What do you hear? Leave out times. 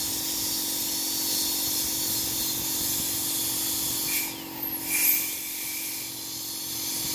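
Dental high-speed handpiece whining steadily as it grinds down upper teeth, a preparation for porcelain crowns, over a low steady hum.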